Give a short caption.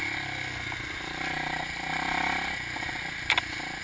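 Dirt bike engine revving up and down through the throttle while riding slowly over a rough trail, with scattered knocks and clatter as the bike jolts over the ground.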